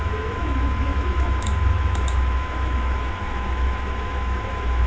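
Three quick computer mouse clicks about one and a half seconds in, over a steady low hum with a faint steady tone.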